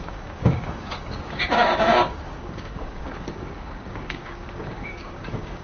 Marina Deportiva del Puerto de Alicante, Alicante, Spain - (21 BI) Boats creaking and crackling + RF interferences
Boats squeaking, creaking, and crackling with parts of interesting RF interferences.
binaural recording with Soundman OKM + Zoom H2n
sound posted by Katarzyna Trzeciak